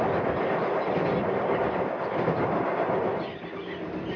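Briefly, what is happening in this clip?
Electric local train running on snowy track, heard from inside the train.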